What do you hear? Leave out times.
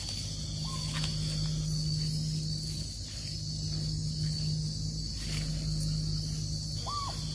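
Night-time tropical forest insect chorus, with a steady high buzz throughout.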